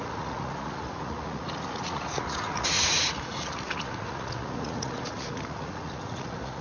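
Raccoons feeding at close range, with small chewing and clicking sounds, and one of them gives a short breathy hiss about two and a half seconds in.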